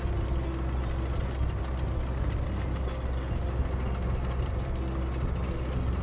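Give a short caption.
Kubota SL41 tractor's diesel engine running steadily as it pulls a Kubota UZK300 levee plastering machine, whose rotor churns and packs soil along a rice paddy levee.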